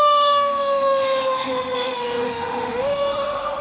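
Fire engine siren wailing, its pitch falling slowly for about three seconds, then rising quickly again near the end.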